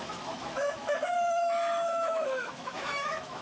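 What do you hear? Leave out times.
Chickens calling.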